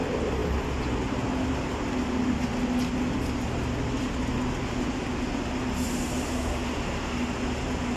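Steady low city background hum with a constant low drone, a thump right at the start and a brief hiss about five and a half seconds in.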